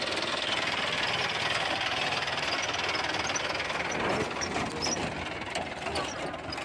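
A pickup truck's engine running as it drives over a rough, rutted dirt track, with a dense rumble of motor and road noise. Scattered knocks and rattles come in from about four and a half seconds in.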